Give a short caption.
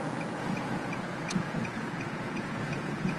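Steady road and engine noise heard from inside a moving car.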